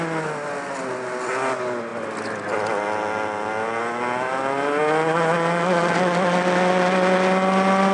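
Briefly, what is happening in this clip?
Two-stroke racing kart engine heard onboard.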